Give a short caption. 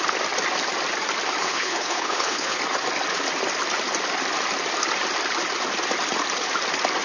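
A clear stream babbling steadily, an even rush of flowing water.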